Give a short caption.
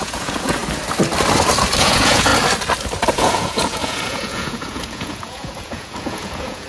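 Mountain bike tyres rolling and sliding over wet leaves and mud, with the bike rattling as a steady, noisy hiss full of small clicks.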